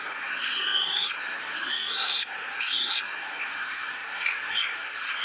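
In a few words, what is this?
bald eagle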